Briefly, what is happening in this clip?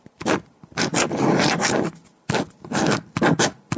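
A pen scratching across paper in a steady run of quick handwriting strokes, broken by short pauses between words.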